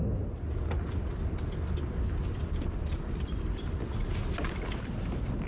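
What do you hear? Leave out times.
Walking sounds: footsteps and carried fishing gear creaking and clicking, over a steady low rumble.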